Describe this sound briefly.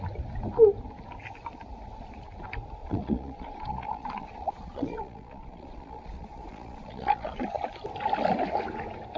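Open canoe being paddled in the rain: paddle strokes splashing in the water, irregular knocks of the paddle against the hull, and a steady low wash of rain and wind. The strokes and splashes come in louder stretches.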